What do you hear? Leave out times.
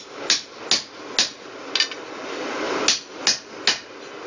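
Hand hammer striking hot steel on an anvil while forging a knife blank.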